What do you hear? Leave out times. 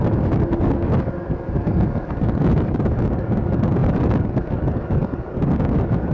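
Yamaha DragStar Classic's V-twin engine running at road speed.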